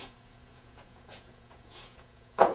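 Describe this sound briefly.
A steel bicycle inner shift cable being handled after it is drawn out of the shifter.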